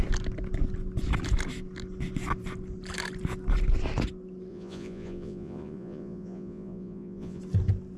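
A small crappie being landed and handled on a boat: a dense run of irregular clicks, knocks and scrapes for about four and a half seconds, then a single knock near the end, over a steady low hum.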